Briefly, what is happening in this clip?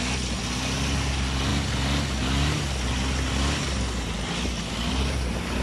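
Longtail boat engine running under way, with wind and water noise.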